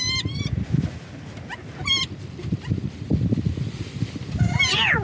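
Newborn Savanna goat kids bleating: three short, high-pitched cries, the last falling in pitch near the end. Straw rustles underneath as it is tossed around the pen.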